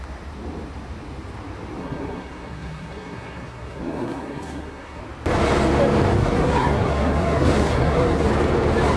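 A low steady rumble, then a sudden cut about five seconds in to the louder inside of a running bus: engine drone with several steady tones over road noise.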